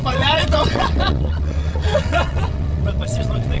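Car engine and road noise heard inside the cabin during a slalom run, a steady low drone, with people talking briefly over it.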